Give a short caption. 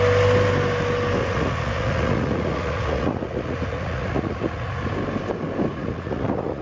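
A 1989 Case 580K backhoe's Case 4-390 four-cylinder diesel engine running as the machine drives past.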